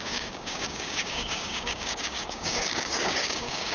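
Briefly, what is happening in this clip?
Irregular rubbing and scraping of fingers and cloth right against the microphone.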